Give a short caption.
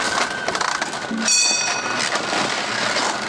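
Large wooden wheels of a Gion Matsuri hoko float grinding and squealing as the float is hauled along the street.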